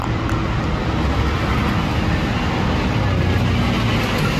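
Steady low rumble of road traffic that swells briefly about three seconds in, with a couple of faint clicks near the start.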